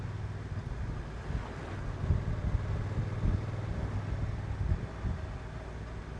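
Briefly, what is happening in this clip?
Honda NT1100's 1084 cc parallel-twin engine running under way at a fairly steady cruise, a low, even engine note with light road and air noise.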